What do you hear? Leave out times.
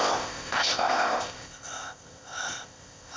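A badly burned man gasping for breath.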